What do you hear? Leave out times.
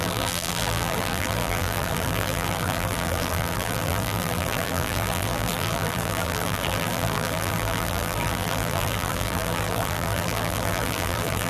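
Steady low rumble of an idling diesel truck engine, with a slight regular pulse, under an even hiss.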